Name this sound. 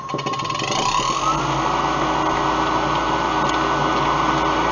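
cotton candy machine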